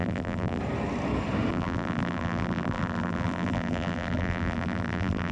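Garbage truck engine running as the truck drives off: a steady low drone whose pitch climbs a little over the first few seconds.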